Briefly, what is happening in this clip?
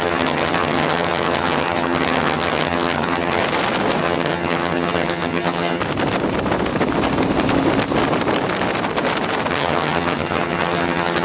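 Wind rushing over the microphone of a sport motorcycle riding at steady road speed, with the engine's low note showing through faintly now and then.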